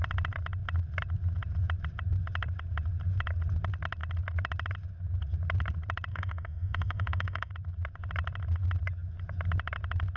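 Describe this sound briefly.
Airbus A330-200 rolling down the runway after touchdown, heard from inside the cockpit.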